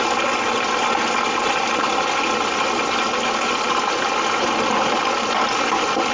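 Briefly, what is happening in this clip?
Chicken pieces frying in hot oil in a frying pan: a steady sizzle full of small crackles and pops. A steady hum runs underneath.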